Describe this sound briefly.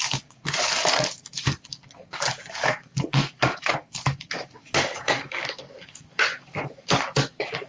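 A hockey card box being torn open and its wrapped card packs handled and stacked on a counter: irregular tearing, crinkling and rustling of card and wrapper, with a few sharper taps as packs are set down.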